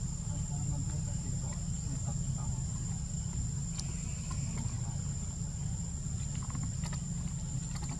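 A steady high-pitched drone of insects (cicadas or crickets) over a low, even rumble, with a few faint clicks and rustles.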